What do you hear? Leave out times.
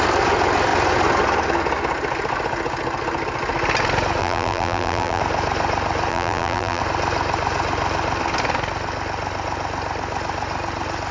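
Small tractor engine running steadily as it pulls a shank-and-sweep cultivator through the furrows.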